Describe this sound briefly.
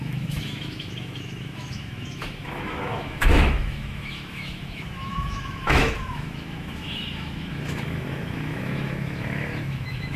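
Outdoor ambience with a low steady hum, broken by a few sharp bangs.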